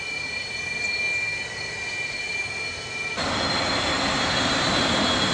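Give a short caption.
Sukhoi Su-30 fighter's twin turbofan engines running as the jet taxis, a steady jet whine with high, even tones over the roar.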